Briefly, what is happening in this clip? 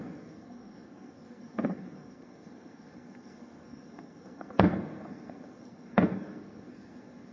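Aerial firework shells bursting.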